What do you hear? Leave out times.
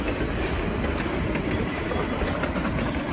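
Train rolling by on the rails: a steady rumble of wheels on track, with fine clicking throughout.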